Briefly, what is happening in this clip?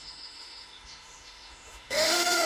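Giant anteater calling.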